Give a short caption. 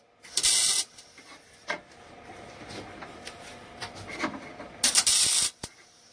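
MIG welder laying a series of short spot welds on sheet steel.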